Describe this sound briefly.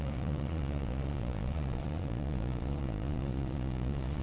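Harley-Davidson Fat Boy Lo's V-twin engine running steadily at cruising speed, with road and wind noise.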